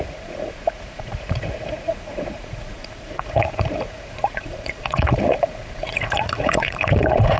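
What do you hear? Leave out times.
Water moving around an underwater camera.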